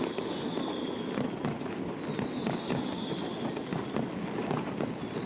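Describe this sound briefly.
Fireworks display: a dense, continuous run of bangs and crackling.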